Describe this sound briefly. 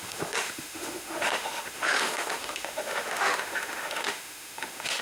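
Small plastic Minnie Mouse Pocket Lock-It toy houses being handled: a scatter of sharp plastic clicks, snaps and knocks as the houses are folded shut, their keys worked and the houses set down.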